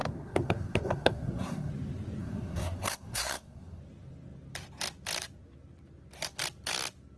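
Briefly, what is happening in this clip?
A handheld impact wrench hammering nuts down onto an engine crankcase's studs.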